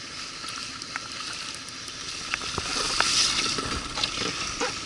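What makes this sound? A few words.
fish splash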